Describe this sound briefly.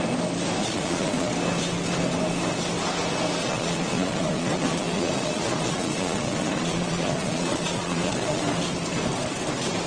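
Automatic hamburger packaging line running: conveyor and film-wrapping machine giving a steady mechanical clatter full of small rapid ticks.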